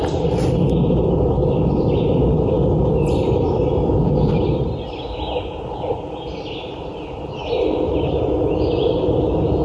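Woodland birds singing and chirping in short repeated phrases, over a steady low rustling rush that fades about halfway through and comes back near the end.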